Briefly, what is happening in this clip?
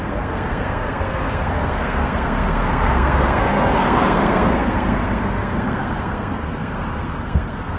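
Street traffic: two vehicles pass one after the other.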